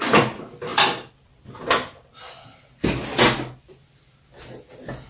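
RC scale crawler trucks being slid and shifted by hand on a tabletop: several short scrapes and knocks, the loudest about three seconds in.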